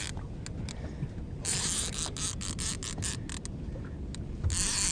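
Fishing reel being cranked against a hooked fish, a run of quick clicks around the middle, over a steady low rumble with short bursts of hiss.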